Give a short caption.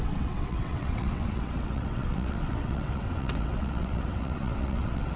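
Steady low rumble of engine and tyres inside a BMW car's cabin as it drives slowly, with a couple of faint sharp ticks.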